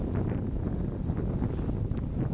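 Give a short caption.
Wind buffeting the camera's microphone while riding a bicycle.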